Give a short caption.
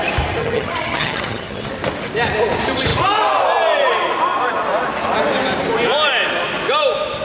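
Men shouting short calls across a large hall, over thuds and scuffs of kicks and footwork from a sparring bout on foam mats.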